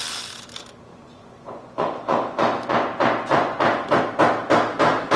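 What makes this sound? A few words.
hammer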